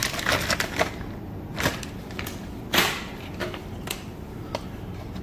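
Plastic toy parts and a clear plastic bag being handled: scattered light clicks and rustles, the loudest a knock about three seconds in.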